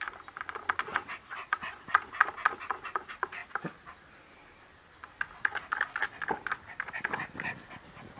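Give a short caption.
Yorkshire terrier panting rapidly in two bursts, with a short pause between them.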